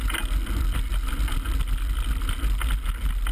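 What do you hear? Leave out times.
Wind rushing over a mountain-bike action camera's microphone together with knobbly tyres rolling over a gravel forest track: a loud, steady, low rumble while riding downhill.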